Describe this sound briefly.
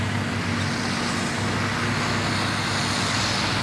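Diesel engines of John Deere tractors running steadily under heavy load as they pull ploughs through the soil, a continuous low engine drone.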